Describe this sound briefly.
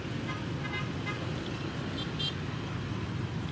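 Steady engine and road noise of slow motorbike and scooter traffic, heard from a moving motorcycle.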